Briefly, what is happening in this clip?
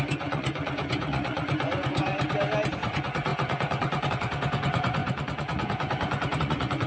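Outrigger fishing boat's engine running at low speed.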